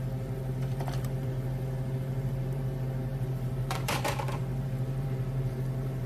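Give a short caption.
Steady electric motor hum throughout.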